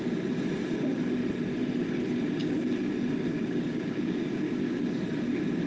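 Steady low rumbling background noise with a faint hum and no speech: the room tone of a quiet pause.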